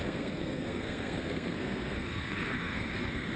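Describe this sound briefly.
Yamaha Ténéré motorcycle riding on a gravel track: steady engine and tyre rumble under heavy wind noise on the helmet-mounted camera's microphone.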